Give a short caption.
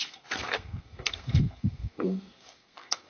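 Scattered sharp clicks and a few dull low thumps from hands working a computer's mouse and keyboard.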